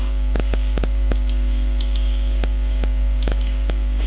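Steady electrical mains hum with a scattering of irregular light clicks from a computer mouse, as lines are drawn in a paint program.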